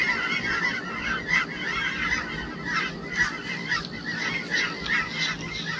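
A flock of birds calling all at once, faint, with many short overlapping calls in a steady stream.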